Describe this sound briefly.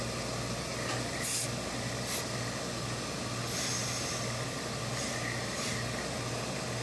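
Hose-fed industrial steam iron pressing a trouser leg: steady hissing steam over a low hum from the pressing equipment, which starts abruptly, with several short, sharper blasts of steam.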